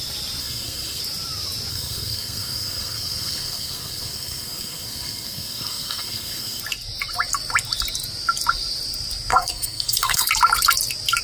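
Water dripping and trickling into a trough, with scattered drips that build into a quick run of splashy drips about nine seconds in, over a steady high insect drone.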